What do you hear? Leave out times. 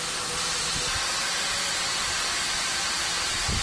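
Angle grinder with a fine 400 polishing wheel running against the steel head of an Estwing hatchet.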